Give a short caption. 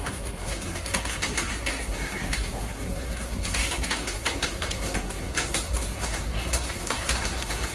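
Many mice scrambling over and inside a wire-mesh cage trap, their claws on the wire making a dense, irregular patter of light clicks and rattles.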